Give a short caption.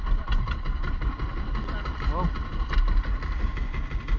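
Engine of a small wooden outrigger boat running steadily under way, with water rushing along the hull.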